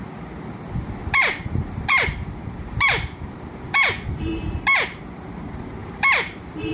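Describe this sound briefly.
Alexandrine parakeet screeching.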